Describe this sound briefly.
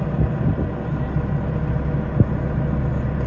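An engine running steadily, a low rumble with a constant hum.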